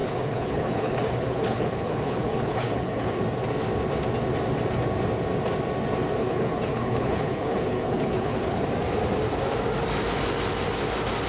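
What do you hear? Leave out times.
Diesel locomotive engine running steadily, heard from the cab, with the rumble of the train rolling along the track.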